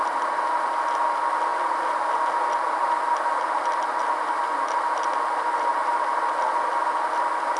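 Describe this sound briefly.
Steady car cabin noise while driving over a rough dirt road, with a constant high whine and faint, irregular small ticks.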